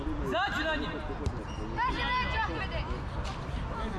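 High-pitched shouts from young footballers calling to each other, with one sharp ball kick about one and a half seconds in.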